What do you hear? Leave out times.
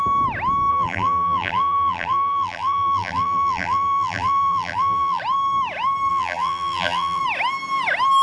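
Fire truck siren in a fast yelp.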